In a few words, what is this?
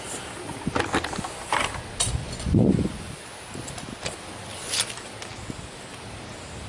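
speed square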